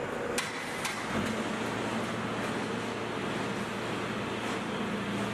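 Concrete block production machinery running: a steady mechanical drone with a low hum, and two sharp clicks about half a second in.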